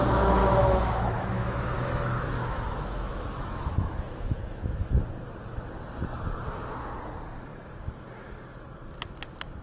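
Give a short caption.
A car passing close by.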